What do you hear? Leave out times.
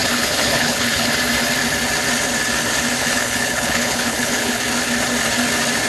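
Cheap electric corn grinder running steadily under load, grinding dried corn kernels into meal as they are fed into its hopper.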